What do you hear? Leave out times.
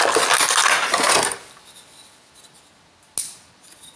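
Small plastic toy figures being handled, with light scattered clicks.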